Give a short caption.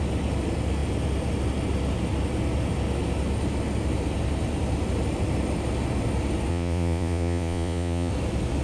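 Steady, loud, deep engine and airflow noise heard from inside an aircraft cabin in flight.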